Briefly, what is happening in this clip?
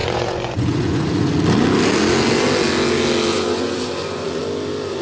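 Pickup truck engines revving hard as the trucks launch side by side down a dirt drag strip, the engine note climbing in pitch as they accelerate. Several short runs follow one another.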